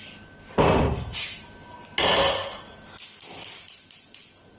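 Cookware knocking in a kitchen: two heavy knocks like a frying pan being set down, then a quick run of about seven sharp, high ticks.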